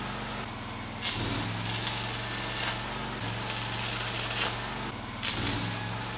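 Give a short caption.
Stick welding with 3/32 E6010 rod.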